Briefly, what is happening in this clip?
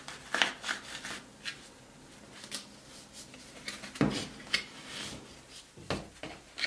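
Hands handling a plastic wipes canister and blue shop towels: scattered light clicks and taps from the plastic lid and container.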